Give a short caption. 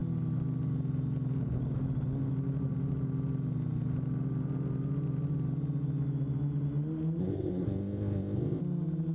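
Multicopter's electric motors and propellers heard from its onboard camera: a loud, steady multi-pitched buzzing hum.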